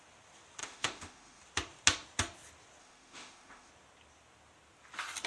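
A washed disposable nonwoven face mask crinkling as it is crumpled in the hand: a few sharp crackles from about a half to two seconds in, then a denser run of crackles near the end.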